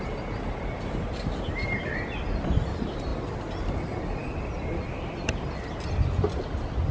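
A bird chirping briefly a few times over steady outdoor background rumble.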